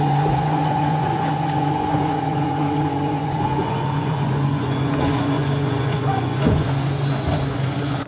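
Twin brushless electric motors and propellers of a HobbyKing Catalina RC seaplane running steadily as it taxis on the water, a high whine that rises slightly in pitch about three and a half seconds in. A single sharp knock near the end.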